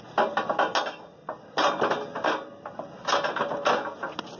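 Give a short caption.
Loose small metal hardware, lag screws and the like, clinking together as it is handled and gathered.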